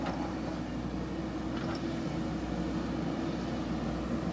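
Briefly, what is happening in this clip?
JCB backhoe loader's diesel engine running steadily under work, with scattered knocks and clanks as it digs.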